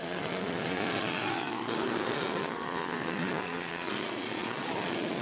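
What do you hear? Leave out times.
Several small racing minibike engines (pitbikes and Ohvale minibikes) revving hard and overlapping. Their pitch climbs and drops again and again as the bikes accelerate out of corners and shut off into the next.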